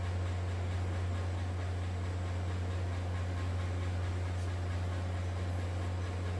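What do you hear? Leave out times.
Caltrain MP36 diesel-electric locomotive running close by: a loud, steady low engine drone.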